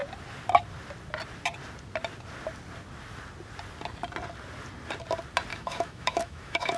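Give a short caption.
Irregular light metallic clicks and clinks from a small backpacking gas stove and its canister being handled and fitted together.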